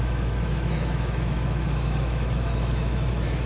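Treadmill running: a steady low rumble of the motor and belt, with no break or change.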